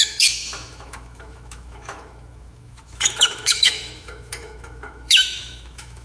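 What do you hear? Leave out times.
Budgerigars chattering in quick, busy chirps.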